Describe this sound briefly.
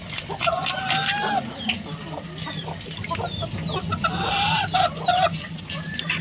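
Chickens clucking nearby.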